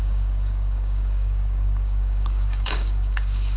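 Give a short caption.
A wooden ruler and a pen handled on paper: faint scratching and rubbing.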